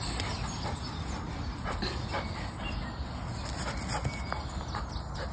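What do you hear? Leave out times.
A black Labrador moving about on grass close by, with scattered soft steps and clicks over a steady low rumble of wind on the microphone.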